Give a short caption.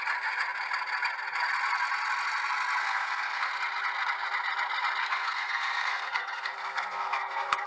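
Model railroad train running on its track: a continuous rattle and scrape of the model's wheels on the rails, with a faint steady hum under it.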